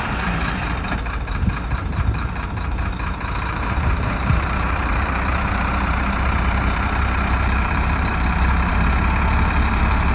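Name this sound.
diesel engine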